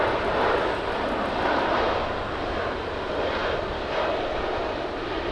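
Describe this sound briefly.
Jet engine noise of an All Nippon Airways Boeing 767-300ER twin-engine airliner on final approach with gear down.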